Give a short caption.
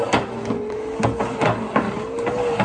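Plastic mixing bowls, turned upside down, being slid and spun around on a wooden tabletop by hand: a quick irregular run of scrapes and hollow knocks. A steady wavering tone runs underneath.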